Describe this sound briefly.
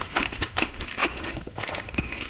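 Close-miked chewing of tteokbokki, chewy rice cakes in thick spicy sauce, with a steady run of small wet clicks and mouth sounds.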